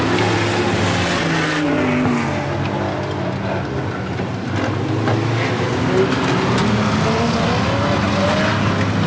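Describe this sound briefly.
Several banger-racing vans' engines revving hard around an oval track, with more than one engine note rising and falling at once over a steady rumble.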